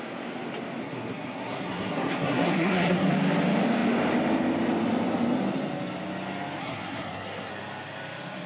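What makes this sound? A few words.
fire engine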